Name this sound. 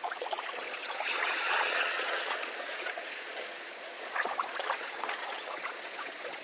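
sea waves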